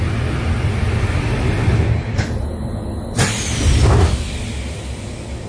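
Sliding passenger doors of an E721-series electric train closing: a sharp click about two and a half seconds in, another a second later followed by a hiss that falls in pitch, then the loudest sound, a heavy thud as the door leaves meet just after four seconds. A steady low hum from the stopped train runs underneath.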